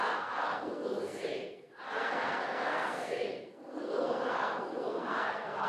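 Many voices reciting together in unison, in phrases about two seconds long with short breaths between them.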